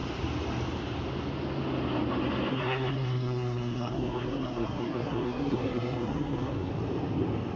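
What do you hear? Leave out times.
BAE Hawk jet trainers flying past overhead in formation: a steady jet rush that swells and eases.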